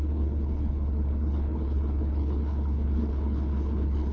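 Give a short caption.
Hitachi excavator's diesel engine running at a steady speed, heard from inside the cab.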